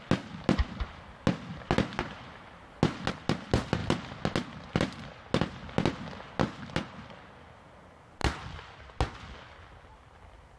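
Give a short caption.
Aerial fireworks shells bursting in a rapid, irregular string of sharp bangs, each with a short echoing tail.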